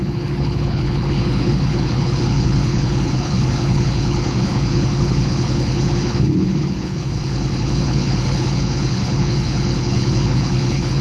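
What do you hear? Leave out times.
Harley-Davidson V-Rod Night Rod Special's liquid-cooled Revolution V-twin running on a chassis dyno through TAB slip-on mufflers after a stage 1 tune.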